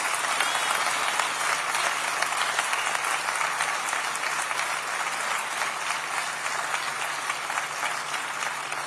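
A large crowd applauding steadily, sustained clapping that eases slightly toward the end.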